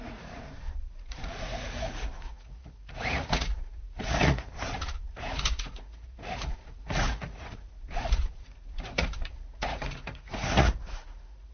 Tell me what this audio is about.
Push-up blinds on a window being open and shut, occasionally rattling against the frame
blind, blinds, rattle, window, pane, open, clatter